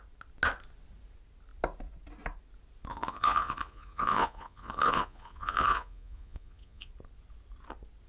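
A stick of edible chalk snapping sharply as it is bitten off, then being chewed close to the microphone: four loud crunchy chews a little under a second apart, then quieter chewing.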